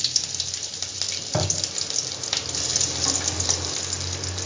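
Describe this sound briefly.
Crushed ginger and garlic sizzling in hot oil: a steady frying hiss full of small crackles.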